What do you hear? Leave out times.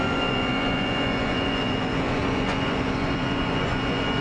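BMW Z4 GT3 racing car's 4.4-litre V8 at full throttle, heard from inside the cockpit.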